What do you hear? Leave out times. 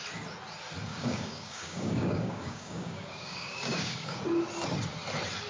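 Electric 2wd stock-class RC buggies racing on the track, their motors whining and sweeping up and down in pitch as they accelerate and brake. A few short beeps cut in now and then.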